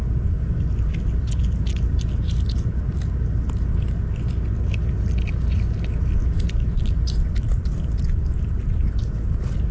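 Pine marten chewing and crunching peanuts, a quick, irregular run of small crisp clicks over a steady low rumble, with one louder knock about seven seconds in.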